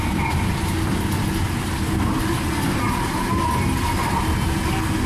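Escalator running under a rider: a steady low rumble with a constant hum.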